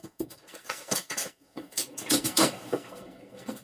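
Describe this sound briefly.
A pry bar working a false ceiling beam loose: irregular scraping, clicking and small cracks of wood and plaster.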